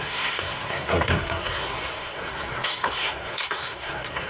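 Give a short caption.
Metal spoon stirring chunks of chicken in a stainless steel pot, with scattered clinks and scrapes against the pot's sides over the sizzle of the meat sautéing.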